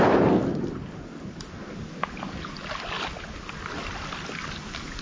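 The echo of a shotgun shot rolling away across open marsh water, fading out over about a second. After it come faint water lapping and scattered small ticks.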